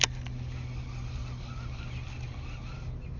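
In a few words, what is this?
fishing reel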